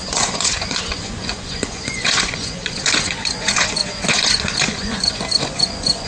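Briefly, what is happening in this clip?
An insect chirping in a steady, rapid, high-pitched pulse, over scattered short clicks and knocks.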